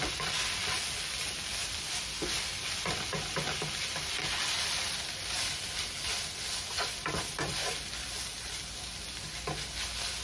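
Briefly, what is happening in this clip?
Onions and codfish sizzling steadily in a nonstick frying pan while a wooden spatula stirs them, with scattered clicks and scrapes of the spatula against the pan.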